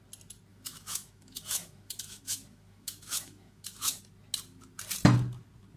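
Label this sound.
vegetable peeler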